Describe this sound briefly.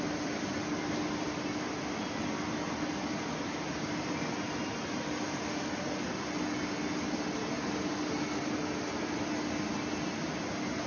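Small belt conveyor running, giving a steady mechanical hum with a steady low tone.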